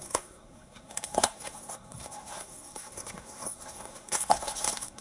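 A paperboard blind box being opened by hand: the tucked top flap pulled loose and the foil bag inside slid out, a run of scraping and crinkling rustle with sharper clicks about a second in and again past four seconds.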